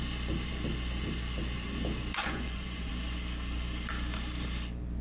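Canon FT QL's mechanical self-timer running down with a steady whir, after the shutter button has been pressed. One sharp click comes a bit under two and a half seconds in and two lighter ticks follow; the whir stops near the end as the countdown runs out.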